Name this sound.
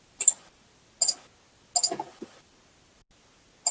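computer clicks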